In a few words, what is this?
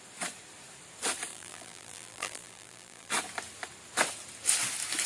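pole sickle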